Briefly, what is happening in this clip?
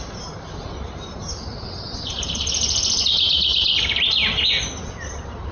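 Birds calling.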